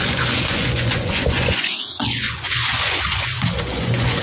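Crinkling and rustling of an Easter egg's printed plastic wrapper as it is untied and pulled off the egg, with scattered small clicks and a denser burst of rustling about three seconds in.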